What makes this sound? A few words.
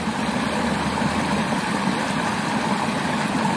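stream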